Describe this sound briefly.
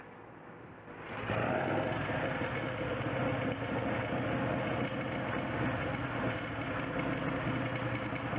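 Vintage 1928 Norton motorcycle's J.A.P. engine running steadily and loudly.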